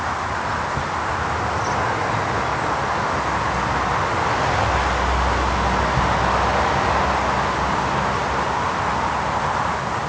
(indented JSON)
{
  "title": "Grange, Co. Limerick, Ireland - Large stone circle",
  "date": "2013-07-18 12:00:00",
  "description": "The Grange stone circle (Lios na Grainsi) is the largest stone circle in Ireland. While regarded by many as a sacred place, it can be quite noisy on a normal day of the week.",
  "latitude": "52.51",
  "longitude": "-8.54",
  "altitude": "81",
  "timezone": "Europe/Dublin"
}